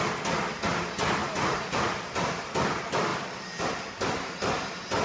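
A run of about fourteen loud, evenly spaced knocks, roughly two and a half a second, each with a short ringing tail, like hammer blows.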